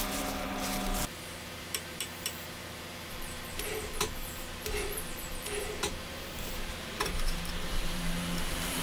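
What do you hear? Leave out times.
Small electric screwdriver whirring in short steady runs as it drives a screw into a circular saw's bevel bracket, with sharp metal clicks and knocks between the runs.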